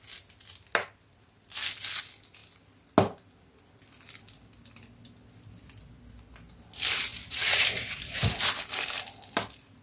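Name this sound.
plastic bag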